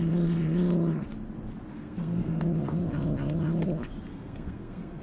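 A cat growling low and steadily over the fish it is eating, a food-guarding warning: one growl trailing off about half a second in, a second long growl from about one and a half to three and a half seconds in. Short clicks of chewing follow.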